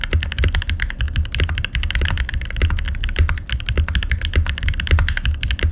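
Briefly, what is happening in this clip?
Continuous typing on a 60% mechanical keyboard: a frosted acrylic Tofu 60 case with an aluminium plate and case foam, FFF switches lubed with 205g0 and fitted with Durock films, and Durock v1 stabilisers. A steady stream of keystroke clacks.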